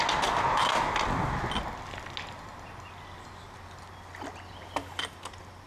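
Scraping and clattering as a landing net on a metal pole is picked up off a gravel bank and put into the water, with several sharp knocks, dying away about two seconds in; after that only a few faint clicks.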